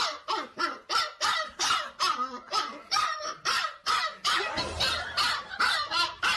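Husky puppy barking in a rapid, unbroken string of high yaps, about three a second.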